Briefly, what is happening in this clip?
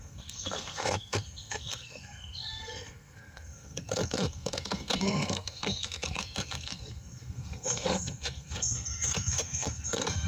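A knife cutting and slitting a banana-plant stem, making scattered crisp clicks and snaps in short bursts.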